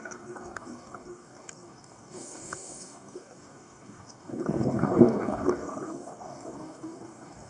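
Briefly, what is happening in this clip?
Scuba diver breathing through a regulator underwater.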